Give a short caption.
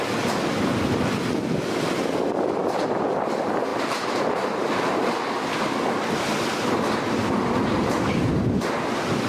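Cyclone-force wind blowing in a loud, steady rush, buffeting the microphone, with brief sharp clatters now and then.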